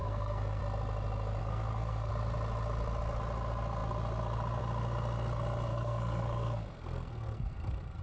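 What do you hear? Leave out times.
JCB 3DX backhoe loader's diesel engine running hard under load.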